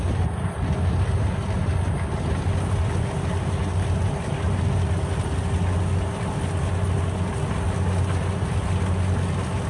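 Kubota DC-60 combine harvester's diesel engine running steadily, a loud, constant low drone.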